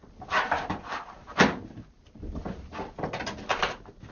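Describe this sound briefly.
A setter tearing apart a paper box with its mouth and paws: irregular rips, crackles and crumpling of paper and cardboard.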